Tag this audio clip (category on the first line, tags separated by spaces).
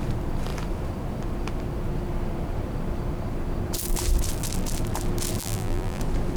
Sound effects > Animals
Rode Early-morning NT5-o gravel 81000 Omni France City August Single-mic-mono night Mono 2025 Albi Tarn frog Occitanie hopping NT5o FR-AV2 Tascam